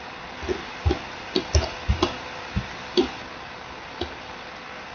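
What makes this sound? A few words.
computer mouse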